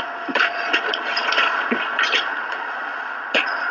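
A few light, scattered knocks and clicks, the loudest about half a second in, as someone walks across the boat's floor toward the stern doors, over a steady background hiss.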